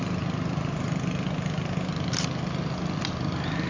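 An engine running steadily with a low, even drone, with two short clicks in the second half.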